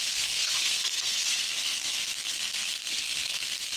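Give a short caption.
Thin-sliced pork and onion sizzling steadily in a hot frying pan as they are stirred with chopsticks, with occasional light clicks of the chopsticks.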